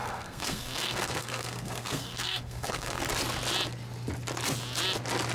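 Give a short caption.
Party blowers sounding in short irregular bursts, with many sharp clicks and clatter between them, over a low steady hum.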